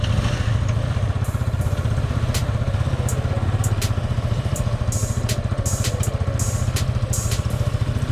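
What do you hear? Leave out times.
Ssenda motorcycle engine running while riding.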